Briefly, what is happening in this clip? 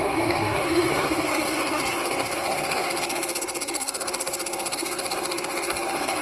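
Metal-cutting shop machine running steadily as it cuts two steel Y-bone parts at once in a jig, a loud continuous whine with a rapid chatter.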